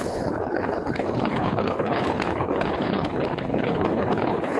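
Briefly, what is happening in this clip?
Steady rushing wind on the microphone mixed with road and vehicle noise from travelling along a road at speed.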